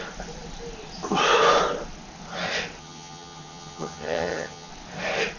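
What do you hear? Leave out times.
A man breathing hard during push-ups on push-up handles.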